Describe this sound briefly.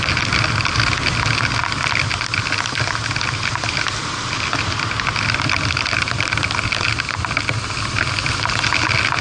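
Steady hiss of heavy rain, with many small raindrop ticks striking close to the microphone, heard while riding a scooter along a wet road.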